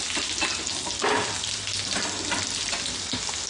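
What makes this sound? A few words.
frying pan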